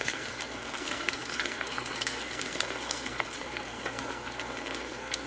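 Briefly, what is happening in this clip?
Beaten-egg omelette mixture frying in hot oil in a pan over medium heat: a steady sizzle with many small crackles.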